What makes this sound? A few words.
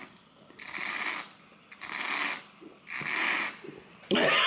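nose sniffing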